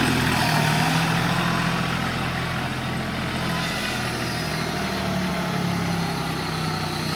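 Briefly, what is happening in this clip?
Kioti CK4010 HST compact tractor's diesel engine running steadily at idle.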